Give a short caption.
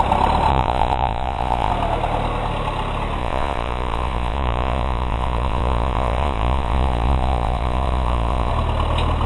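Toyota off-road trial vehicle's engine running steadily under load as it climbs a steep dirt slope.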